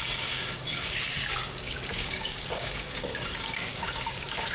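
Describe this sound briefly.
Kitchen tap spraying into an aluminium pot in a stainless steel sink while chicken pieces are rinsed and rubbed by hand, water splashing and sloshing.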